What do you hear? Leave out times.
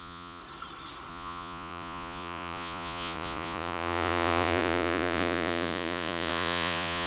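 ICE high-speed electric train approaching and passing close by at speed.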